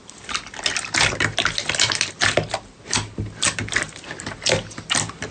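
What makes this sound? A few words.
slime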